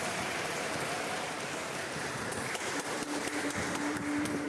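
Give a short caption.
Audience applauding, an even clatter of many hands.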